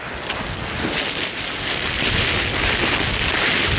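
Wind on the microphone and rustling, growing steadily louder, with a few faint footfalls on grass.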